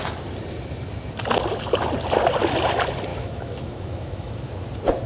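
Water splashing as a hooked fish thrashes at the surface close to the bank, in a burst of about a second and a half a little way in, over a steady low rumble.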